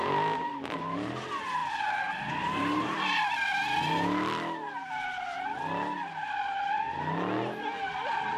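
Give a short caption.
Car tyres squealing steadily as a car slides and drifts.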